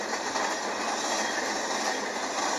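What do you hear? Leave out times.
Double-stack intermodal freight train's container cars rolling steadily past, wheels clicking on the rails. It is played back through a tablet's small speaker, so there is almost no bass.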